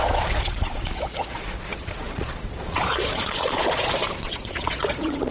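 Hooked smallmouth bass thrashing at the surface beside the boat: faint splashing and trickling water, busier from about two and a half seconds in.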